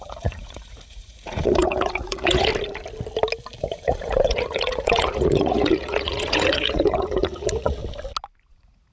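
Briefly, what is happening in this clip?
Underwater sound picked up by a diver's action camera over a reef: a rush of water with scattered crackling clicks.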